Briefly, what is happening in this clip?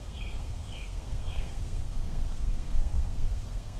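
Outdoor ambience.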